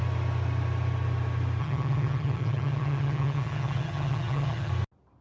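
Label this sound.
space heater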